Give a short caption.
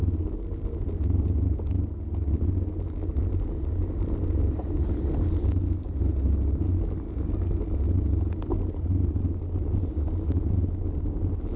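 Wind buffeting the microphone of a camera on a moving road bike, a steady low rumble, mixed with the tyres rolling on the path and a few light ticks.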